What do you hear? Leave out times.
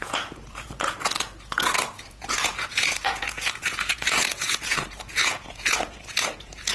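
A dog crunching and chewing puffed rice biscuits (ppeongtwigi): spells of quick, crisp crunches with quieter pauses between them.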